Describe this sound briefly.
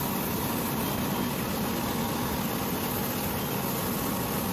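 Fabric laser cutting machine running: a steady low hum with an even hiss, unchanging throughout.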